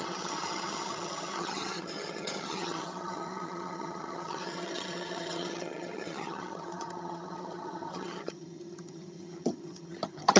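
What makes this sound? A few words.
power tool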